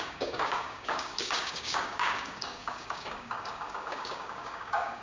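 Table tennis rally: the ball clicking off the rackets and the table in quick succession, the hits coming every fraction of a second.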